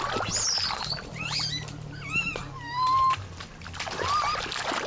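Many short, high chirping and whistling animal calls, some rising and falling, with a fast warbling trill about halfway through, over light splashing of feet wading in shallow water.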